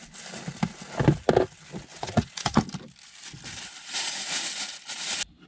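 Crinkling and rustling of packaging being handled, with several sharp knocks in the first half and a steady rustle that stops suddenly near the end.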